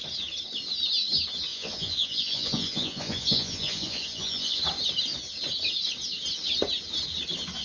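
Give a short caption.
A brood of young chicks, several weeks old, peeping and cheeping continuously, many high, short chirps overlapping at once.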